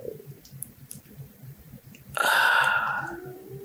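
A person sighs a little past halfway: one long breathy exhale that fades out over about a second and a half.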